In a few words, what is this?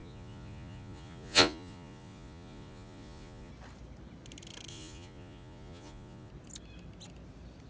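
electric bike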